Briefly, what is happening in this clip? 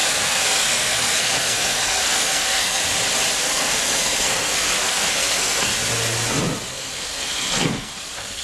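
Drummond M7 0-4-4 tank steam locomotive.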